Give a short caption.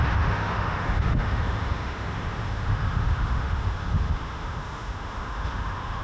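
A road vehicle passing.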